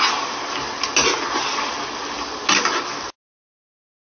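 Metal spatula stirring thick, creamy gravy in a non-stick pan, with two sharp knocks of the spatula against the pan, the second near three seconds in; the sound cuts off suddenly just after.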